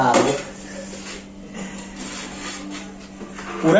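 A voice at the very start, then a few seconds of quiet room tone with a faint steady hum. A loud burst of voice comes right at the end.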